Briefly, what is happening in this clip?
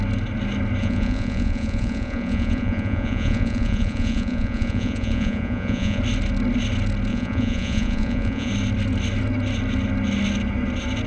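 A cruise boat's engines running with a steady low hum, under a constant rush of wake water and wind.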